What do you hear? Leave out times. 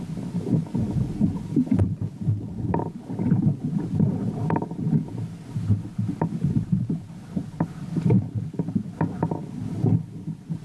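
Choppy water slapping and sloshing against a small boat's hull: an irregular low churning with sharp knocks scattered throughout.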